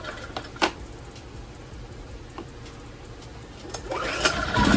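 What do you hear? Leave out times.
A-iPower SUA2000i inverter generator's small four-stroke engine being pull-started. Two pulls of the recoil starter don't catch.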